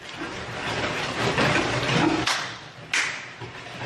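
Eggs being whisked in a bowl: a rough rustling scrape, with two sharp clinks of the whisk against the bowl after about two and a half seconds.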